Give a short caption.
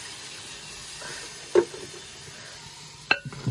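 Chicken stew sizzling in a metal pot just after water has been poured in, a steady hiss.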